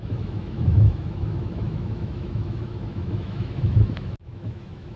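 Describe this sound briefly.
Car driving on a wet highway, heard from inside the cabin: a steady low rumble of engine and tyres.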